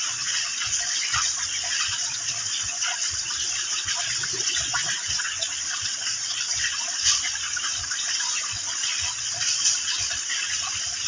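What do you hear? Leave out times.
Water trickling and dripping in thin streams from a mossy rock overhang into a shallow pool: a steady splashing, with a few louder single drops now and then.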